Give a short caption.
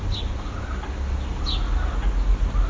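Chickens clucking in bursts.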